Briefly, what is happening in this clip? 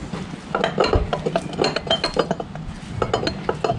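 Sharp metallic clicks and clinks from a clutch release fork and its small retaining tab being worked loose inside a transmission's aluminium bell housing. They come in quick clusters.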